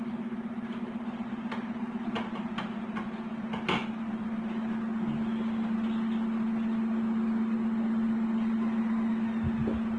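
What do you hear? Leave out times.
Electric fan running with a steady hum. A few light clicks.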